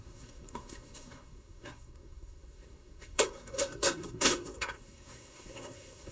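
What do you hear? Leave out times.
Metal lid set on a metal cooking pot.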